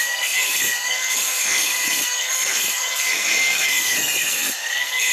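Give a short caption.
Angle grinder grinding the steel edge of a lawn mower blade to true up its gouged edge.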